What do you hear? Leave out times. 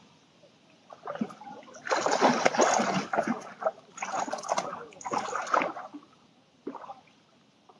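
Large hooked fish splashing and thrashing at the water's surface close to the bank, in irregular bursts.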